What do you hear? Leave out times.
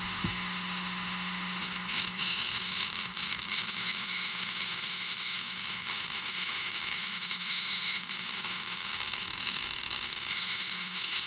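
Small pen-style rotary grinder running with a steady whine.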